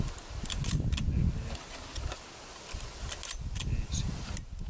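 Hatsan Escort Extreme 12-gauge shotgun being loaded by hand: sharp metallic clicks and small rattles of shells and action, a pair about a second in and a cluster around three to four seconds in.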